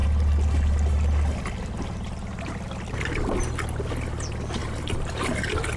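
Water trickling and lapping against a kayak's hull as it moves along a creek, with small splashes and ticks. A low steady hum runs underneath and drops away about one and a half seconds in.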